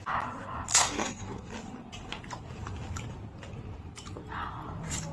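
Close-miked eating sounds: a sharp crisp bite about half a second in, then chewing and small mouth clicks.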